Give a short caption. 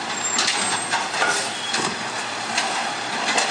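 Small automated side-loader garbage truck working: its diesel engine running with a steady hydraulic whine as the arm lifts and empties carts.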